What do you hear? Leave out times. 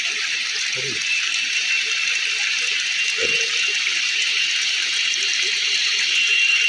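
Steady, high-pitched forest background hiss with a thin held tone running through it, unchanging throughout.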